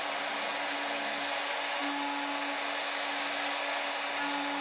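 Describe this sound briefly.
CNC router spindle running steadily at high speed while its bit routes letters into a Spanish cedar board, a continuous whine with the cutting noise of the wood. The sound eases slightly a couple of times as the cut changes.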